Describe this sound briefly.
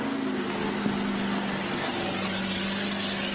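Land Rover Discovery 1 engines working off road under load, their pitch drifting up and down with the throttle.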